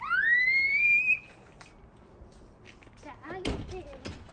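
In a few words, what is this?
child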